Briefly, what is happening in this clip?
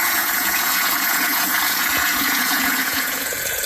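Water being poured.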